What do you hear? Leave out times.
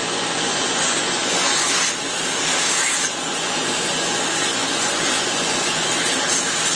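An electric motor moving air runs with a steady, loud rushing hiss, cleaning sawdust off the opened saw motor's end and bearing.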